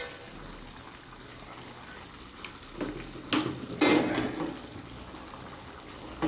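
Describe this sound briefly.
A spoon scraping fried sausage slices out of an enamel skillet into an enamel pot, with quick runs of scrapes and clanks of enamelware ringing against each other.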